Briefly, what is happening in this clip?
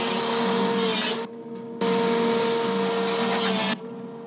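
A small electric motor running steadily: a steady hum with a hissing rush, its pitch dipping slightly now and then.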